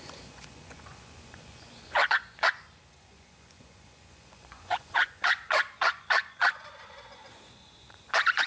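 Turkey yelping in short series of sharp, raspy notes. A couple of notes come about two seconds in, then a run of about seven at roughly four a second, then a quicker run begins near the end.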